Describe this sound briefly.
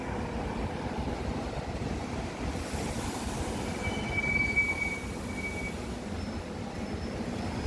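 SEPTA Silverliner IV electric commuter train rolling past the platform with a steady low rumble, its wheels giving two short high-pitched squeals.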